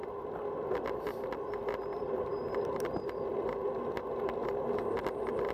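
Wind rushing over the microphone and tyre noise from a road bicycle descending at speed on asphalt, with scattered clicks and rattles from bumps in the road. It gets louder about half a second in as speed picks up.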